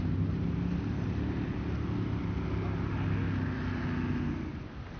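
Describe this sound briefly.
A large motor yacht's engines running with a low, steady drone, with water rushing along the hull.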